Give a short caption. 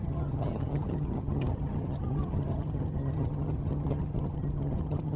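Steady rush of airflow over the microphone of a camera mounted on a hang glider in flight, a deep, even rumble. A faint, broken high tone comes and goes.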